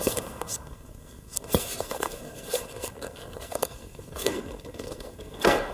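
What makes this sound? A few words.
cardboard box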